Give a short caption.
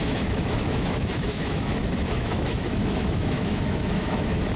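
A DEMU passenger train running at speed, heard from inside the coach at an open window: a steady, loud noise of wheels running on the track.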